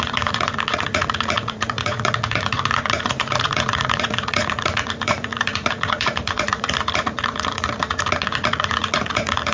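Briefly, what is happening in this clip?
Steady, fast two-handed typing on an aluminium NK65 65% mechanical keyboard fitted with lubed Gateron Black linear switches and plate foam, a dense run of key clicks and bottom-outs.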